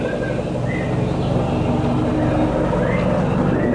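Helicopter flying low overhead, its rotor beating steadily over the engine and growing louder as it comes closer. A bird whistles a few short chirps over it.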